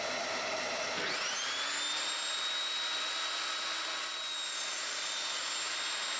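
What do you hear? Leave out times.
Evolution Rage 5-S table saw's 1800 W motor running with a steady high whine.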